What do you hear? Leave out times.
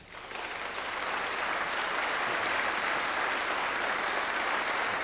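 Audience clapping in applause.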